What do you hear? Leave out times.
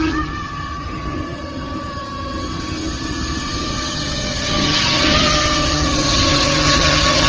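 Small RC helicopter, a YXZNRC F09 Black Hawk, flying: a steady electric-motor whine whose pitch wavers slightly with throttle, over the whir of the rotors.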